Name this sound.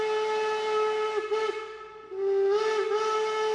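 steam whistle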